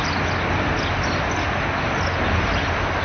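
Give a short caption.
Hayanami-class patrol craft running past on the water: a steady low engine drone over the rushing wash of its bow wave and wake.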